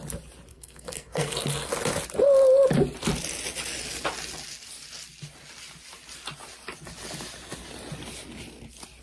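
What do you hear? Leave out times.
Disposable gloves being pulled on and stretched over the hands: bursts of rubbery rustling, crinkling and sharp snaps.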